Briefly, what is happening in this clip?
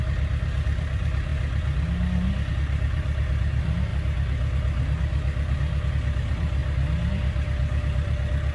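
Heavy diesel engine of an earthmoving machine running steadily.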